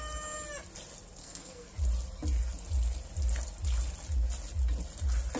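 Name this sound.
rooster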